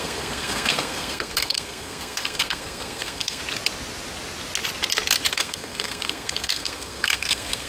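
Collapsible camp chair being taken down: irregular sharp clicks and clacks as the jointed poles of its frame are pulled apart and folded.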